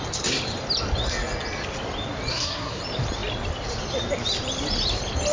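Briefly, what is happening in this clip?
Outdoor park ambience: a steady background hum with small birds chirping here and there.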